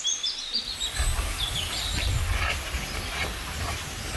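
Outdoor ambience: birds chirping in short high calls, mostly in the first second, over a steady low wind rumble on the microphone, with a few faint ticks.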